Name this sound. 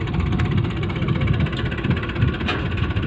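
tractor engine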